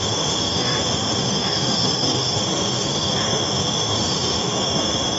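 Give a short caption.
Night insects chorusing: several steady high-pitched trills run on unbroken.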